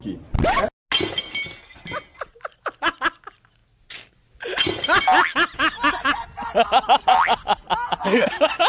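Glass shattering, a sharp crash with ringing shards about half a second in, as a man walks into a glass sliding door. It is followed from about halfway by a busy run of short, voice-like sounds that rise and fall in pitch.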